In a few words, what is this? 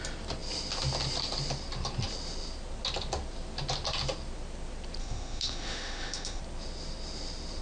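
computer keyboard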